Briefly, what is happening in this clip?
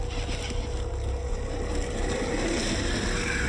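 1/10-scale Rochobby Mashigan RC crawler driving over loose gravel, with stones clicking and crunching under its tyres and a faint steady whine from its electric drive.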